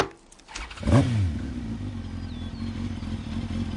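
A sharp click, then about a second in a sport motorcycle's engine starts with a short rev that rises and falls, and settles into a steady idle.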